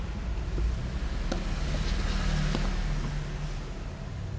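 Low steady rumble of road traffic, with a few light clicks from the plastic ice container being handled.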